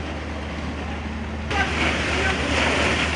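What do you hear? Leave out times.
Fire hoses spraying water onto a burning building.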